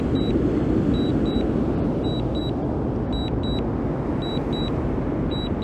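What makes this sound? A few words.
drone controller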